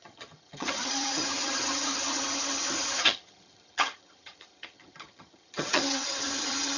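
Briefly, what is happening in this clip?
Cordless drill-driver backing screws out of an amplifier's case.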